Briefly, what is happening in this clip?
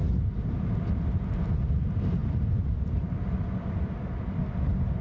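Strong gusting wind buffeting an outdoor camera microphone: a loud, steady low rumble that swells and dips with the gusts.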